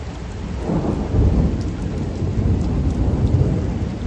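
Heavy rain falling on a flat rooftop, with a low rumble of thunder that swells about a second in and rolls on.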